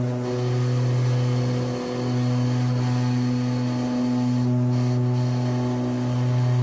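Concrete sleeper casting machine running, its bank of motors giving a loud steady low hum that dips briefly about every two seconds.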